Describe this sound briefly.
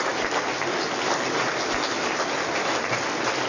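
Long, steady applause from a large standing audience in a hall, a standing ovation after a speech.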